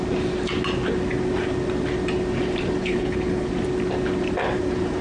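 Close eating sounds: a metal spoon clicking and scraping against a ceramic bowl, with soft chewing and sipping of broth, over a steady low hum. The loudest click comes about three-quarters of the way through.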